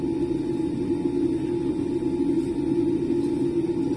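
Steady low rumble heard inside the cabin of a Boeing 787-8 taxiing after landing: engine and rolling noise, with a faint steady whine above it.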